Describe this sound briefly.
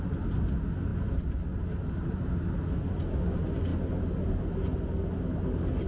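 Turboprop airliner's engines and propellers heard from inside the cabin: a steady low drone while the aircraft taxis.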